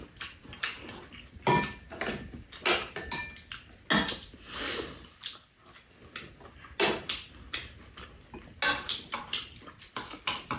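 Spoons and chopsticks clinking and scraping against a frying pan and ceramic bowls at a meal. The taps come irregularly, several a second at times, and a few ring briefly.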